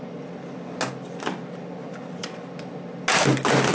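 Plastic top cover of an HP Stream 11 laptop being pried off its base: a few faint clicks, then near the end a loud snapping burst in two parts as the tight clips let go and the cover comes free. It was pulled off by force, and some of its retaining clips broke loose.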